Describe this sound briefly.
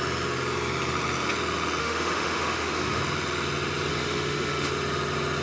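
Mahindra Novo 605 tractor engine running steadily while powering a Bull backhoe loader's hydraulics as it digs and loads soil, its note stepping up and back down several times as the arm takes load.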